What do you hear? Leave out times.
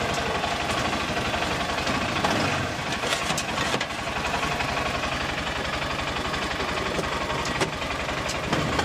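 Arctic Cat Prowler 700 XTX side-by-side's single-cylinder engine running steadily, its note shifting up and down a few times as the machine is moved into position.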